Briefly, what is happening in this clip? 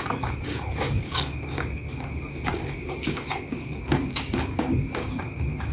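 A person chewing a mouthful of rice and dry noodles, eaten by hand, close to the microphone, with many short sharp mouth clicks and smacks scattered through. A faint steady high whine sits underneath.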